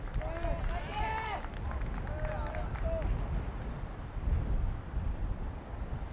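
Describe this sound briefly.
Wind buffeting the microphone, a steady low rumble.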